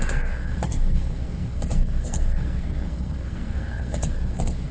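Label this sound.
computer mouse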